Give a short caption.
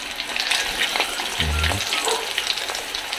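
Breaded chicken drumsticks deep-frying in hot oil in a stainless steel pan: a steady sizzle full of small crackles and pops while the pieces are turned with metal tongs.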